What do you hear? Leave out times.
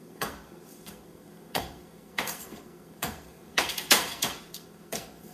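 Fork stabbing holes in the tough rind of a halved spaghetti squash on a foil-lined baking sheet.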